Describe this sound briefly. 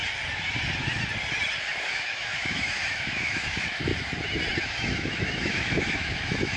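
A huge flock of corellas screeching all at once, a dense, unbroken din of overlapping calls from thousands of birds gathering at their evening roost.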